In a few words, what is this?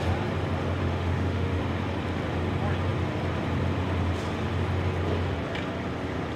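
vehicle engine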